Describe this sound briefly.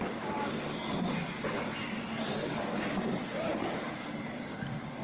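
Radio-controlled monster trucks racing, their motors whining, mixed with onlookers' voices.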